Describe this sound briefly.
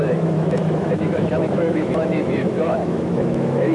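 Engines of several racing saloon cars running hard on a dirt track, a continuous multi-toned drone that rises and falls as the cars go by, with voices faintly underneath.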